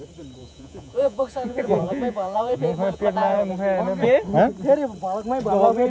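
People talking from about a second in, over a steady high chirr of crickets.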